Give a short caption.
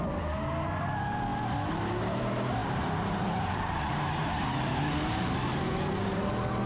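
Carbureted 400 cubic inch small-block Chevy V8 of a drifting third-gen Camaro, revving up and down under load as the rear tyres skid and squeal.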